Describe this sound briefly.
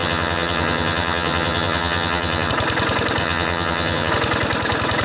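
Irrigation pump engine running steadily with a rapid, even knock, watering a paddy field.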